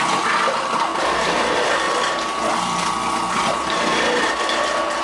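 Food processor running with its grating disc, shredding onions pushed down the feed tube: a steady motor whine over the noise of the onion being grated.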